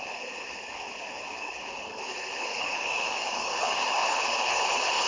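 Hovering quadcopter's propellers and motors whirring with a steady hiss, growing louder over the second half. It is heard played back through a TV speaker and re-recorded.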